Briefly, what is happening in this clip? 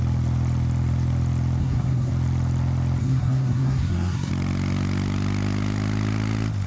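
Kawasaki W800 Street's air-cooled parallel-twin engine through its stock exhaust, running steadily at a cruise.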